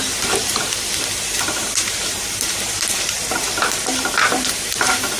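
Small pieces of coconut frying in ghee in a nonstick pan, a steady low sizzle. A wooden spatula knocks against the pan about six times.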